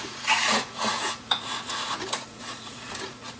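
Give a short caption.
Cloth shop towel rubbing and rustling against a two-stroke engine's crankcase and cylinder as it is wrapped around them, with scattered light scrapes and clinks of metal parts being handled.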